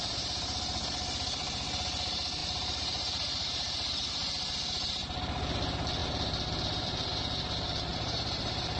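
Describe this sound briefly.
Homemade circular sawmill ripping a trembesi (rain tree) log: the machine's drive runs steadily under the high whine of the big blade cutting through the wood.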